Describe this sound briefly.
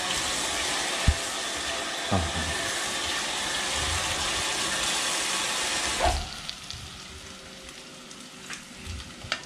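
Onions and spices frying in hot oil in a clay pot.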